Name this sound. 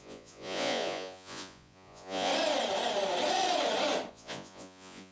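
drill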